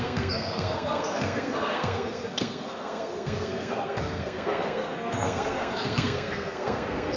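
A basketball being dribbled on a hardwood gym floor, bouncing over and over, under constant echoing chatter in a large gym, with a few short high squeaks.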